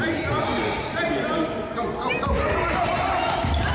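A basketball bouncing on a hardwood gym floor, with the thuds heavier from about halfway through, over the chatter of voices in a large, echoing gym.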